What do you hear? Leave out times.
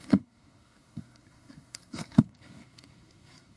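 Knife sawing through a corrugated cardboard box in quick back-and-forth strokes, a rapid rasping scrape.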